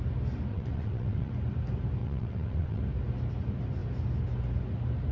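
Steady low hum with a faint hiss of background room noise.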